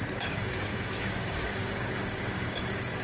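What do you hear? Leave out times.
Metal spoon and fork clinking a few times against a ceramic soup bowl while eating.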